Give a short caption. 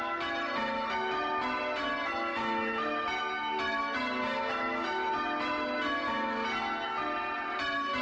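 The front six bells of a church ring being change rung, heard at close range inside the bell chamber. The bells swing full-circle on their wheels and sound a rapid, even, unbroken stream of loud overlapping strikes.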